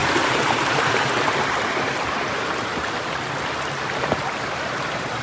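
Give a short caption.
Mountain stream flowing.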